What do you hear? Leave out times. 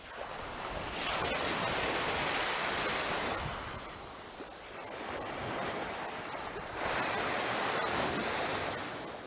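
Small waves breaking and washing up a sandy beach.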